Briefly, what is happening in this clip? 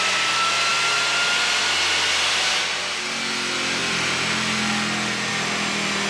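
2006 Ford F-150's 5.4-litre V8 with a Roush (Eaton M112) supercharger at 11 psi, making a full-throttle pull on a chassis dyno: the engine and supercharger whine rise steadily with revs.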